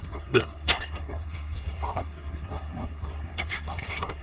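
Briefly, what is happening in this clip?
Chickens clucking now and then.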